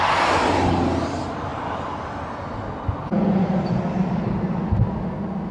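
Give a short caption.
A motor vehicle passing by.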